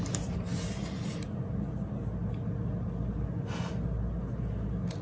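Paper and stickers being handled on a desk: a few brief rustles and a light click, over a steady low room hum.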